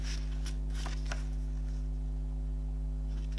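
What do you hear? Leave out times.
A CD case and its paper lyrics booklet being handled, with pages turned: scattered crisp paper rustles and crackles and a couple of sharper clicks. Under them runs a steady low electrical hum.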